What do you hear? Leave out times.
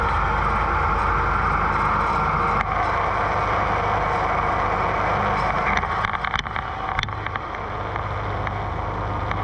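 Farm machine's engine running steadily, its pitch shifting slightly a few times.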